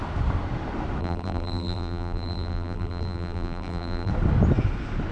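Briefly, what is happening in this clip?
A car driving, with steady low road rumble and gusts of wind noise swelling and easing.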